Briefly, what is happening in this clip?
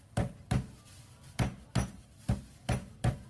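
The flat of a steel cleaver slaps bagged cucumbers against a wooden chopping block, smashing them so they crack open.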